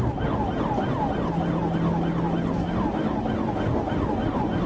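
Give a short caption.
Police cruiser's siren sounding in rapid, evenly repeating sweeps over the car's engine and road noise, heard from inside the cruiser during a pursuit.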